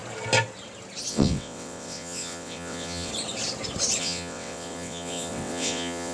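Caged budgerigars chattering and chirping in quick, high twitters throughout. A few knocks of a plastic bowl and utensils, about half a second in and again near the end, are the loudest sounds.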